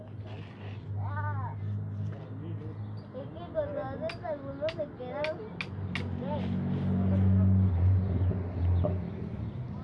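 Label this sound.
vehicle engine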